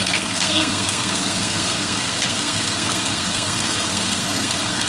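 Egg fried rice with mixed vegetables sizzling steadily in a nonstick pan. A wooden spatula scrapes and knocks against the pan, loudest in a short cluster just after the start, with a couple of lighter knocks later.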